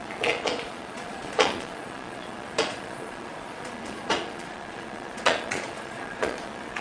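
Mobile service robot driving across a tiled floor, giving irregular sharp clicks and knocks about once a second, some in quick pairs, over a steady low background hum.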